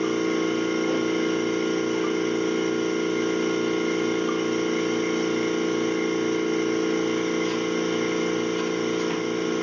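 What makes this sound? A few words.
vacuum pump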